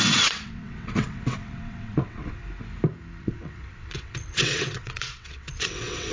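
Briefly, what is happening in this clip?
Cordless drill boring bridge pin holes through an acoustic guitar's wooden bridge.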